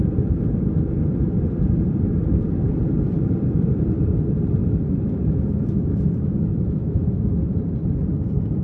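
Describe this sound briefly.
An Airbus A319's jet engines at take-off thrust during the take-off run and climb-out, heard inside the cabin as a loud, steady low noise.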